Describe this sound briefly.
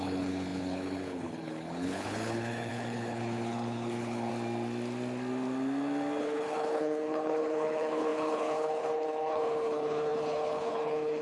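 Outboard motor with a water-jet drive running hard as it pushes an inflatable boat upstream through shallow rapids.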